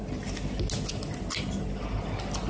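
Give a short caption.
Glossy slime with foam beads being pressed and kneaded by fingers, crackling.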